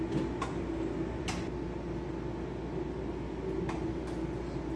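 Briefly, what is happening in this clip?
A steady low hum with a handful of short, sharp clicks as the mixing console's controls and jack cable are handled.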